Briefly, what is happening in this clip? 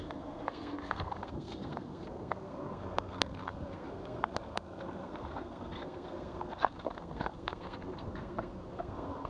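Riding noise from a camera mounted on a bicycle on a paved path: a steady rumble of tyres and wind buffeting the microphone, with scattered sharp clicks and rattles from the bike and mount over bumps.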